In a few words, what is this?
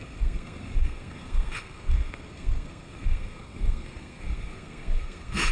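footsteps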